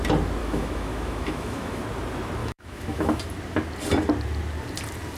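Glass lid handled on a metal cooking pot: a light clink as it is set on near the start, then a few soft clinks a few seconds later as it is lifted off with a cloth.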